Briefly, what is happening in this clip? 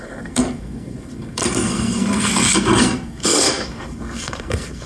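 Clicks and knocks as the CD tray of an Emerson NR303TT all-in-one player is pushed shut on a disc.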